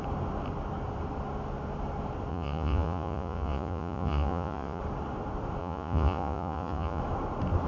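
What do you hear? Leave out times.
Steady road and tyre noise heard inside a car cruising at about 55 mph on a highway, with several low thumps.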